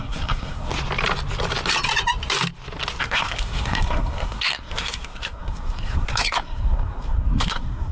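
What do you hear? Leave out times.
Clamshell post hole digger being driven into the soil of a fence post hole, making many sharp, irregular chunks and scrapes of steel blades in dirt as the earth is loosened and lifted out.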